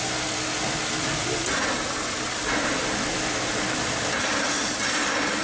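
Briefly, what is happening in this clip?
Narrow-gauge 2-10-2T steam tank locomotive standing while taking water: a steady hiss of steam over a low hum, broken by about six short, louder bursts of hissing and knocking at uneven intervals.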